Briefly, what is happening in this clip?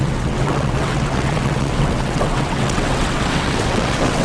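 Wind gusting on the microphone over the steady low drone of a large passing cargo ship's engine, with waves washing.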